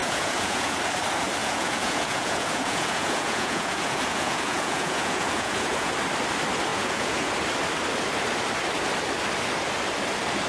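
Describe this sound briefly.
Flood-swollen creek rushing over its banks and spilling across a ledge, a steady loud wash of water. It slowly fades.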